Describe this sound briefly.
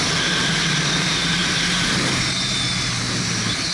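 A vehicle's engine pulling along under a steady rush of wind.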